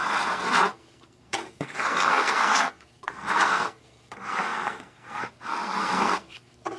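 Repeated rubbing strokes across the face of a freshly sawn monkey puzzle slab, about six in all, roughly one a second with short pauses between them.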